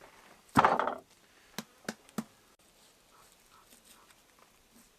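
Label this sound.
meat handling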